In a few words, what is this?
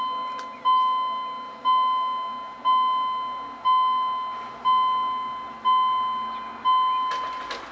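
level crossing bell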